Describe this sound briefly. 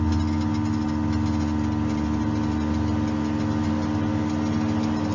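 Excavator's diesel engine running steadily while the machine lifts and swings a steel trench box: a low rumble with a steady hum.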